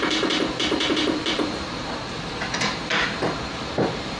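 Hot-air rework gun blowing with a faint steady hiss while it heats a stubborn chip that has a heat-sink pad under it. Over it, a quick run of light ticks in the first second and a half, then a few sharper clicks about three and four seconds in.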